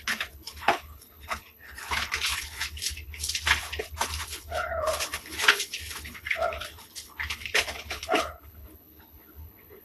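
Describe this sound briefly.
Two kittens playing among cardboard boxes and ribbon.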